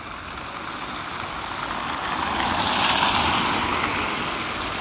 Sound effects > Vehicles
car rain 11
car, engine, rain, vehicle